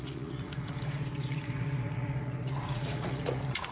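Water lapping and splashing around people wading at a stony lake shore, over a steady low engine-like drone that stops abruptly about three-quarters of the way through. Then come a couple of sharp cracks of dry sticks being snapped by hand.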